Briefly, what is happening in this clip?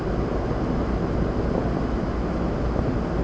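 Steady road and tyre noise with engine hum, heard inside a car's cabin cruising at about 45 mph.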